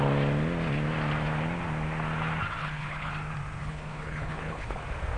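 Rally car engine running hard on a gravel stage, its note stepping in pitch a few times as it changes gear, dying away about four and a half seconds in as the car pulls away.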